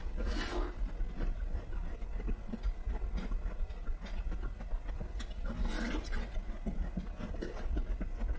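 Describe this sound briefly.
Close-miked eating of a frozen ice cream bar.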